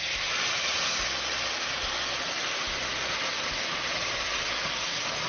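Chicken broth poured into a hot stainless-steel pan, hissing and sizzling as it boils and steams on the seared beef drippings: a pan being deglazed. The hiss starts suddenly and holds steady.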